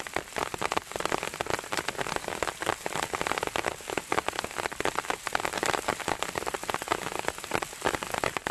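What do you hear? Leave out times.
Heavy rain falling: a dense, steady patter of many drops.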